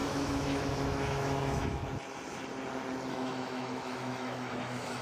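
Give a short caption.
Twin-engine piston propeller plane taking off and climbing out, its engines and propellers running at high power with a steady pitched drone.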